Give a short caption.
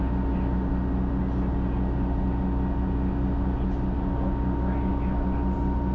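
The 1980 GM New Look bus's Detroit Diesel 6V71N two-stroke V6 diesel running steadily under way, heard from inside the passenger cabin, with a steady high whine above the drone.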